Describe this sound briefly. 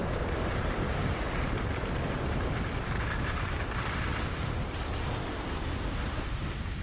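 Wind buffeting the action camera's microphone over the hiss and scrape of skis carving packed piste snow.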